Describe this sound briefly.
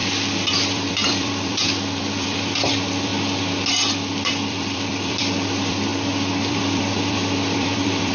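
Slotted metal spatula stirring and scraping potato, carrot and green peas around a wok.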